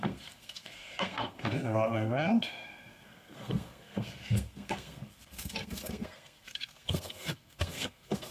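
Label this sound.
hand plane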